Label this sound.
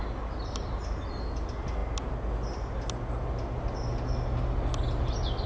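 diesel locomotive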